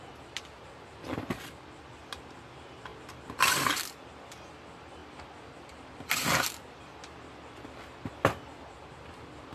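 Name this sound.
cordless driver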